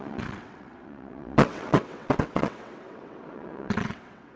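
Backyard consumer aerial fireworks bursting overhead in a volley of sharp bangs: a faint report early on, then four loud ones in quick succession about one and a half seconds in, and a weaker burst near the end.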